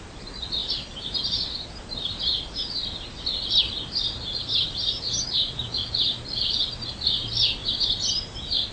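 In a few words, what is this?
bird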